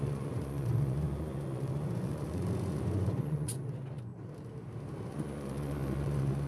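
Engine and road noise of a work vehicle, heard from inside the cab while driving: a steady low rumble that eases off around four seconds in and builds again. There is one brief sharp sound a little before four seconds in.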